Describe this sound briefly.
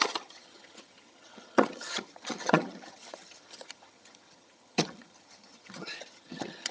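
Plastic PVC pipe fittings and a plastic lid being handled and pushed together: a string of sharp knocks and clicks with short stretches of scraping and rubbing in between.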